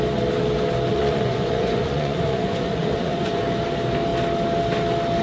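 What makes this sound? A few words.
stepper motor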